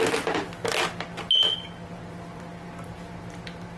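A plastic fork scraping and rustling against a styrofoam cup and clamshell box as pieces of meat are forked out. The handling ends about one and a half seconds in with a sharp click and a short high squeak, and only a faint steady hum remains.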